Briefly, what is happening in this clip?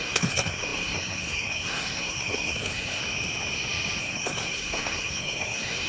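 Steady, high-pitched chorus of crickets.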